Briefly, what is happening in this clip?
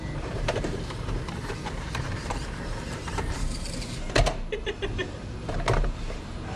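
Small electric motor and gearbox of a 1/18-scale RC rock crawler whining in spurts, with its tires and chassis clicking and knocking on rock.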